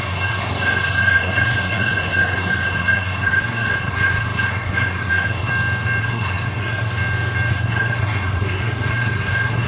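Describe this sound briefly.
Diesel freight locomotive approaching, its low engine rumble growing steadily louder, with a steady high ringing tone throughout.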